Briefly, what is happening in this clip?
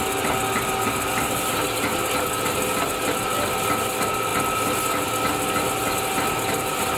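Metal lathe running steadily with a steady hum and a faint regular ticking.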